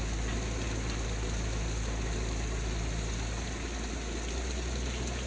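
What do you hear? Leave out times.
Steady rushing of a muddy stream flowing over and around rocks, with a deep low rumble underneath.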